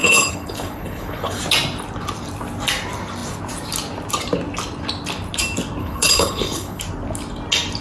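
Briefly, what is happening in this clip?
Tableware clinking during a meal.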